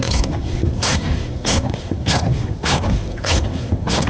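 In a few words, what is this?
ratchet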